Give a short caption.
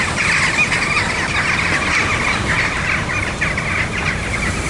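A large flock of jackdaws calling together as they gather for their evening roost: a dense chatter of many short, overlapping calls.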